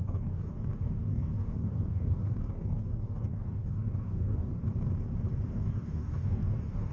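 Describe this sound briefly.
Steady low rumble of wind and road noise on the microphone of a camera riding on a moving bicycle.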